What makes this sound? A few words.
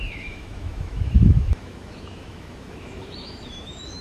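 bird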